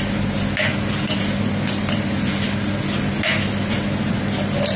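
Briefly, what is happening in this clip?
Light metallic clicks and taps as a brass water meter body and its loose parts are turned and handled by hand, a handful of short ticks spread through.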